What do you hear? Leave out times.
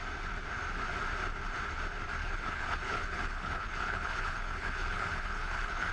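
Kawasaki Ninja 250 motorcycle riding at speed, heard from a helmet-mounted camera: heavy wind rush over the helmet with the parallel-twin engine running underneath.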